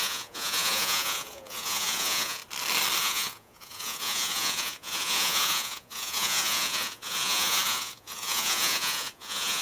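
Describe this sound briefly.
Adhesive lint roller rolled back and forth over a tatami mat, its sticky sheet peeling off the straw with a crackling rasp.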